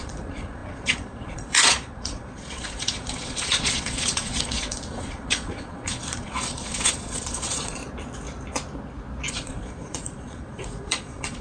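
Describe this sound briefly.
A man chewing mouthfuls of rice and side dishes, with metal spoon and chopsticks clicking against the bowls now and then. A few of the clicks are sharp and loud.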